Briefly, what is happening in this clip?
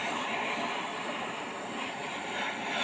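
Handheld gas blowtorch flame hissing steadily as it heats a steel hoe blade.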